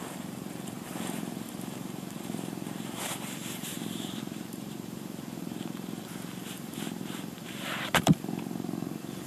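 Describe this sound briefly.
Domestic cat purring steadily, right up against the phone's microphone.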